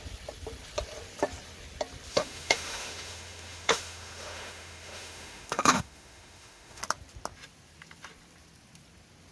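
Spatula stirring chicken in a metal pot over a fire, knocking against the pot again and again while the food sizzles. A louder clatter of several quick knocks comes about six seconds in, then a few lighter clicks.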